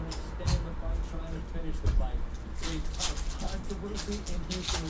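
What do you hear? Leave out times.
Foil trading-card pack wrapper crinkling and tearing as it is ripped open and the cards are pulled out.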